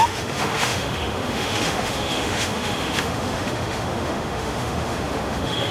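Steady rustle of footsteps through dry fallen leaves. A bird gives a series of short chirps, five or six times.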